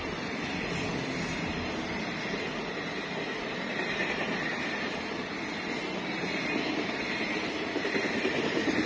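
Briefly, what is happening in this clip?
Freight train of container wagons hauled by an EF210 electric locomotive passing close by. The wheels rumble on the rails under a steady high tone.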